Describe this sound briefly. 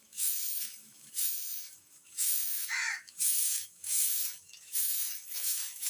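Straw broom sweeping a dusty concrete floor.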